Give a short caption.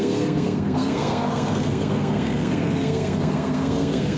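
Light tower's generator engine running at a steady, constant speed close by, a loud unchanging drone, with indistinct speech over it.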